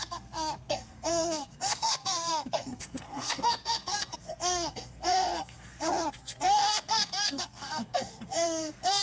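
A baby laughing in quick, repeated high-pitched bursts, over and over.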